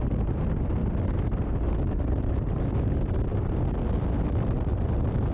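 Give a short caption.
Motorcycle ridden at steady speed: wind rushes steadily over the camera's microphone, with the bike's running noise underneath.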